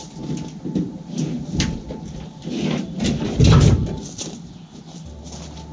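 Knocks and scrapes of a pickup truck bed being shifted by hand on wooden sawhorses, with one heavy thump a little past halfway.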